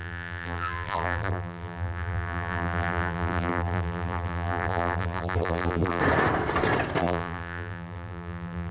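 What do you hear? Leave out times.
Chevrolet Silverado 2500HD pickup idling with a steady low hum.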